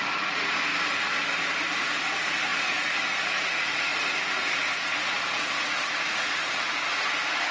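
Mitsubishi MT16D compact tractor's engine running steadily under load while driving its PTO-powered Komondor SFK-105 two-drum mower through the grass. It makes an even, continuous mechanical whirr.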